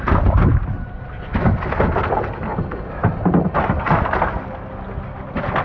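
A freshly landed bluefin tuna thrashing on a fiberglass boat deck: irregular heavy thumps and wet slaps as its tail and body beat against the floor.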